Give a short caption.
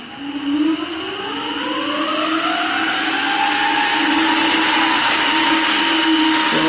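Electric scooter hub motor on a sine-wave controller spinning its wheel up at full throttle with no load.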